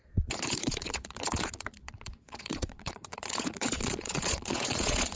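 Crinkly plastic food wrappers being handled and crushed: loud, dense crackling with many sharp clicks that starts about half a second in and stops near the end.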